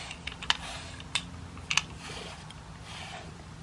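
Domestic cat purring steadily, a low rumble, while being brushed, with a few light clicks and scratches from the brush and handling.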